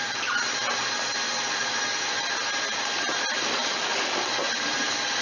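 Homemade belt conveyor running under power from a DeWalt joist drill: a steady motor whine with the spliced hay baler belt and rollers running, and a few brief squeaks, the loudest about three and a half seconds in.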